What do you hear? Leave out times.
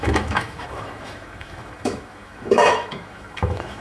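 Dishes and bowls knocking and clinking as they are handled on a kitchen counter: several separate knocks.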